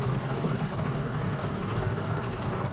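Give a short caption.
WashTec SoftLine 2 tunnel car wash brushes scrubbing over the car while water sprays onto it, heard from inside the car as a steady rumbling swish.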